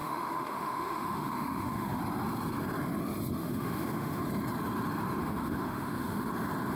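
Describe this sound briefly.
MagFire+ 500,000 BTU propane weed-burner torch running at full flame: a loud, steady rush with a hum through it.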